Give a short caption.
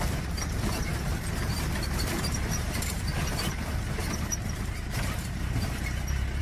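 Jeep engine running with road noise, heard from on board while driving.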